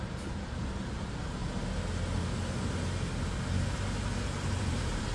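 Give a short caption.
A road vehicle passing by.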